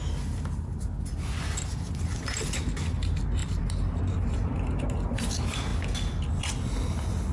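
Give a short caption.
Fingers rubbing and clicking against the plastic throttle position sensor connector and wiring under the motorcycle's frame while pressing its locking tab, over a low steady rumble.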